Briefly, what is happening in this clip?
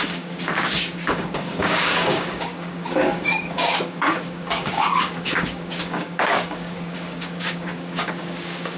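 Ceramic bowls clinking and knocking as they are handled and set down on the counter and a kitchen scale: a scatter of knocks.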